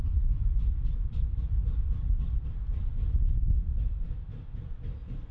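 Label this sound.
steam locomotive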